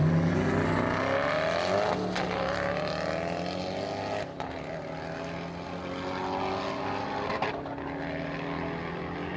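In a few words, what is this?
car engine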